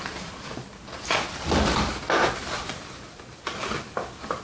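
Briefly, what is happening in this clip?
Hands handling a small green cardstock favour box and clear plastic: scattered irregular rustles as the box is folded and filled.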